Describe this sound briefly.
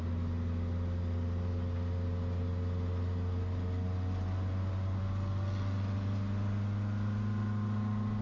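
Race car engine heard from inside the cabin, running hard under load lap after lap.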